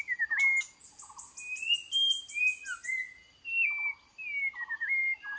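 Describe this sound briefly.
White-rumped shamas singing.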